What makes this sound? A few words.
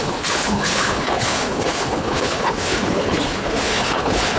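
steam locomotive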